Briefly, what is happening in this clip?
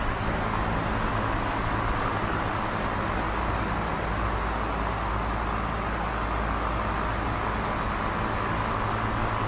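Electric fan running steadily: an even rush of air with a low hum underneath.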